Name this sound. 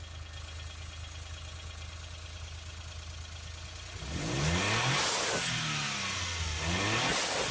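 blow-off valve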